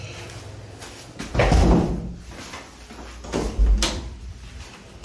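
A door being shut: a heavy thud about two seconds in, then a second knock ending in a sharp latch click, and one more click near the end.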